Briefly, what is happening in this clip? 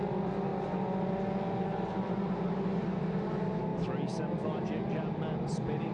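Engines of a field of banger racing cars running and revving together, pitches rising and falling as they race, with frequent short sharp knocks and bangs from car-to-car contact.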